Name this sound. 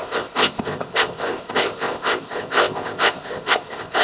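handsaw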